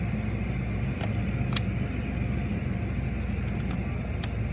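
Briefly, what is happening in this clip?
Automatic tunnel car wash machinery running: a steady low hum under a constant wash of noise, with a few sharp clicks.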